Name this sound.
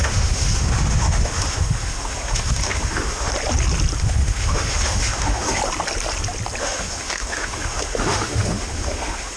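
wind noise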